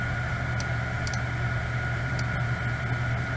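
About five faint, scattered clicks from a computer keyboard and mouse while code is being edited, over a steady low hum and hiss.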